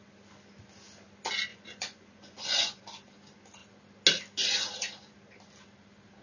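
Close-up wet chewing and mouth sounds from a mouthful of fried rice. A little past halfway, a metal spoon clicks sharply on a stainless-steel plate and scrapes as it scoops up more rice.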